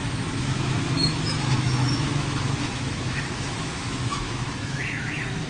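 Street traffic noise under a steady low motor hum, with motorcycles and auto-rickshaws passing. Two short high chirps sound about five seconds in.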